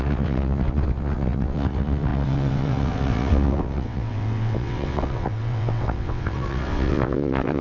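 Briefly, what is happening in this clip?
Heavy wind noise buffeting the microphone over a KTM 690 SMC supermoto's single-cylinder engine.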